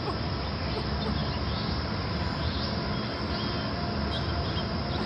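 Steady low rumbling noise, with faint short chirps like birds scattered over it.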